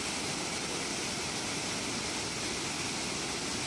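Water of the Lech river pouring over a stepped weir and churning below, a steady, even rush of falling water.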